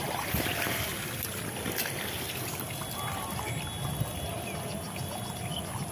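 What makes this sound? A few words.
water splash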